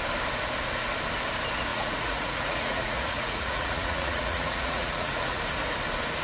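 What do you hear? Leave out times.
Steady splash and hiss of fountain jets falling into a pond.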